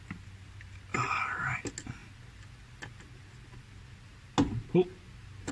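Hand work on a car's aluminium hood release handle: a few faint clicks and a short scraping rustle, then two sharp clunks near the end as the handle is tried.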